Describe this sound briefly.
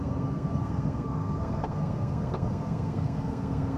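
Cabin noise of a Bombardier CRJ-900 climbing out after takeoff: its rear-mounted twin turbofan engines running at climb power over a dense rush of airflow. A low rumble is overlaid by a steady hum and a higher, thin whine.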